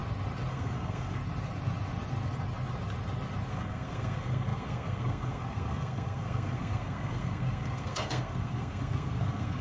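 Steady low kitchen hum while noodles, cabbage and pork are tossed with chopsticks in a frying pan. A single sharp clack comes about eight and a half seconds in.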